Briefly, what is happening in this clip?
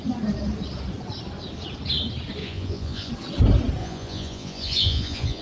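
Birds chirping faintly.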